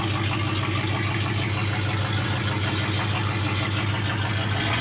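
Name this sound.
car engine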